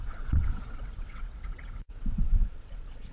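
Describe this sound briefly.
Kayaks being paddled through choppy water: paddle blades dipping and splashing and water lapping against the hull, with a scatter of short knocks.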